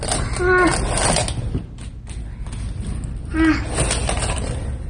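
A toddler's short wordless vocal sounds, twice, about a second in and again near the four-second mark, with light rustling and crinkling as his hands rummage through bags and boxes of snacks.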